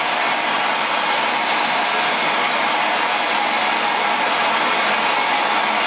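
Handheld gas blowtorch flame burning with a steady hiss, heating the aluminium around a sheared steel bolt to help free it.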